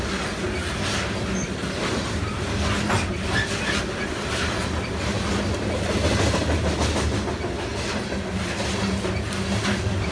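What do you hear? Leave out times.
Freight train of open-top gondola cars rolling past at close range: a steady rumble of steel wheels on rail, with repeated clicks as the wheels cross rail joints.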